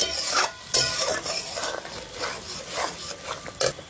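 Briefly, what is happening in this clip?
Poppy-seed and cashew paste sizzling in hot oil with onion paste in a metal kadai, the masala being fried down.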